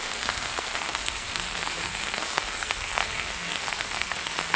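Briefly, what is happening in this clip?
Light steady rain (drizzle) falling on roofs and wet ground, a constant hiss with many small drip ticks throughout.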